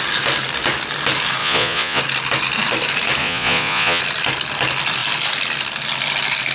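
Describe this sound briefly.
Lego pneumatic engine running on compressed air: a steady hiss of escaping air with irregular clicking and rattling of its plastic parts.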